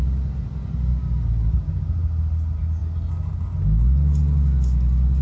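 Car engine running with a deep, steady low drone; about four seconds in its note rises and grows louder as the revs pick up, then holds.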